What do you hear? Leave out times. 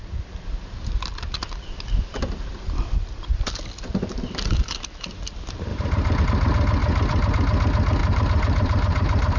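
Scattered knocks and clicks on a small fishing boat.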